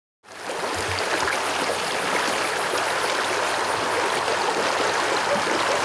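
Silence for about a second, then the steady sound of a stream of water flowing.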